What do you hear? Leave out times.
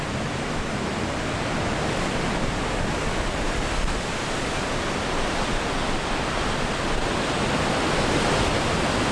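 Wind gusting on the microphone over the steady rush of ocean waves breaking on the rocks below the cliffs.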